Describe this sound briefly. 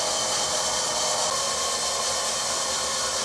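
Vertical milling machine running over a cast-iron casting: a steady, even hiss without any rhythm.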